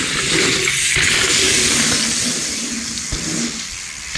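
Mountain bike rolling past on the dirt trail, the tyre noise swelling about a second in and then fading, with a short knock near the end.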